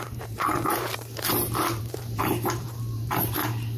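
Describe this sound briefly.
A plastic applicator bottle being squeezed as its nozzle is drawn along tile joints to lay in runny grout.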